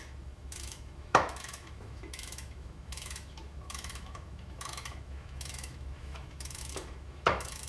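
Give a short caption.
Hand socket ratchet wrench worked in repeated short strokes.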